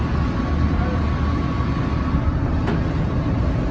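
Low, steady rumble of an idling car, heard from inside its cabin while it waits at a drive-through window. A faint high tone fades out about two and a half seconds in, and there is a faint click near the end.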